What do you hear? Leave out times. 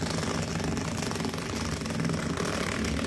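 Small DC motor of a homemade battery-powered toy car running steadily as the car drives across a tabletop.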